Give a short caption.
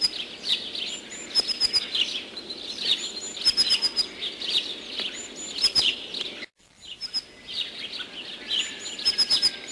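Small songbirds calling and twittering: short, high, thin notes in quick runs.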